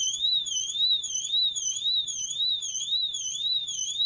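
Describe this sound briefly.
Tuya water leak sensor's built-in 80 dB siren sounding, a high warbling alarm whose pitch sweeps rapidly up and down, set off by water reaching its sensing contacts.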